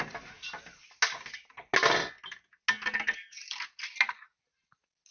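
Close handling noises: a string of irregular crackling, crushing sounds over about four seconds, with a brief one near the end.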